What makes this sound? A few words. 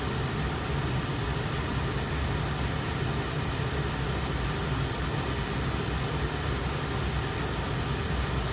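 gas stove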